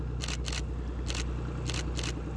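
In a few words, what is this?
aircraft engine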